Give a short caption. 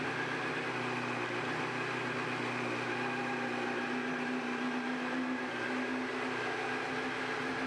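2006 Suzuki Hayabusa's inline-four engine with a Yoshimura exhaust starting up.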